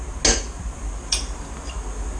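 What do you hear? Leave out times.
Metal spoon clinking against a glass bowl and a small saucepan as masala is scooped and scraped into the pan. There are a few separate sharp clinks.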